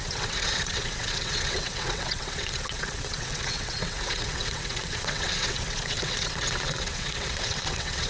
Vyzuonos, Lithuania, a bough in a river - a bough in a river
contact microphone recording. a bough fallen into the river
28 March 2012, ~17:00